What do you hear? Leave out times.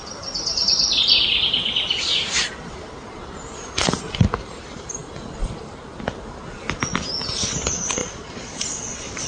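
Outdoor ambience with three bouts of high-pitched, rapidly pulsed animal calling.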